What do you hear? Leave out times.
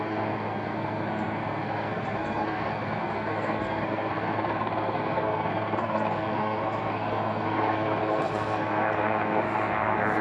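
Helicopter hovering at a distance, its rotor and engine a steady, unchanging drone.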